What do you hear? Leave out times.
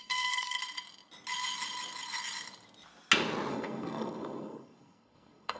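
Sichuan peppercorns and sesame seeds dry-toasting in a frying pan, stirred with a silicone spatula: scraping with many small ticks of seeds against the pan.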